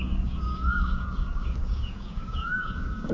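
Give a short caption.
Several birds calling outdoors.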